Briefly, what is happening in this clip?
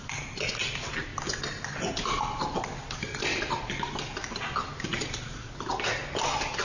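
Six singers making a dense, irregular stream of short mouth clicks, tongue clicks and lip pops, with brief high squeaks and pitch glides among them. These are extended vocal techniques in a contemporary piece for six voices.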